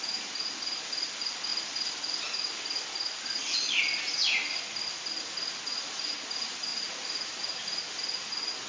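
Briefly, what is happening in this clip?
Summer outdoor ambience: an insect chirping in a steady, rapid high-pitched pulse over a faint hiss.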